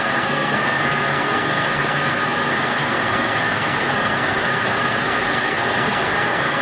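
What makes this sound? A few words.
metal lathe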